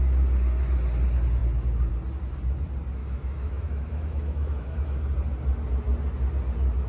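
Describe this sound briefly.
Steady low rumble of an engine running.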